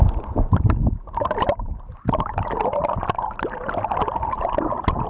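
Muffled gurgling and bubbling of lake water heard through an action camera's waterproof housing just below the surface, with many small clicks and knocks.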